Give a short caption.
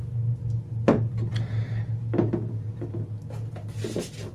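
Handling sounds of a graphics card being moved about and set down on a wooden tabletop: a few light knocks and clicks with short rustles between them.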